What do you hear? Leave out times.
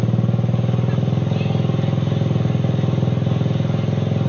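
Suzuki Satria FU 150cc single-cylinder four-stroke motorcycle engine powering a homemade mini buggy, running steadily at an even pitch.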